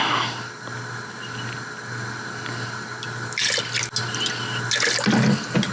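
Fish sauce pouring from a glass bottle into a small metal measuring cup, then tipped into a stockpot of water, with a few light clinks of cup and bottle.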